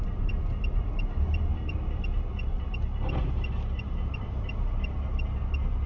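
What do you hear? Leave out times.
Low rumble of a car sitting in traffic, heard from inside.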